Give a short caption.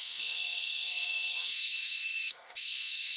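Wire wheel on a drill scrubbing surface rust off a cast-iron small-block Ford cylinder head: a steady high scratchy hiss with a faint motor whine, cut off briefly about a dozen times as the trigger is let go and squeezed again.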